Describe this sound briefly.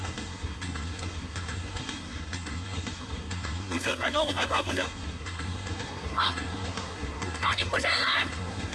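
Steady low rumble of a moving passenger train, running without a break under the dialogue.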